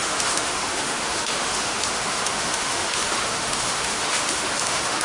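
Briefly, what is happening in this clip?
Steady rain played as sleep noise: an even, continuous hiss with scattered sharp ticks of individual drops.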